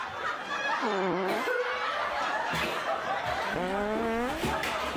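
Snickering and chuckling laughter, with pitched sounds that slide in pitch, one dipping about a second in and another rising near four seconds.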